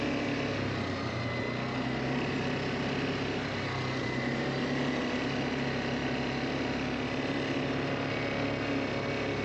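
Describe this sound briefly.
Quad bike (ATV) engine running under way at a steady speed.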